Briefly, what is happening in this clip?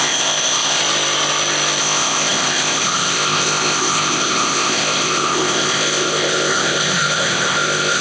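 DeWalt DCS335 cordless barrel-grip jigsaw running steadily as its blade cuts through a wooden board.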